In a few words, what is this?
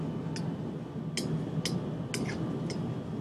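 clicks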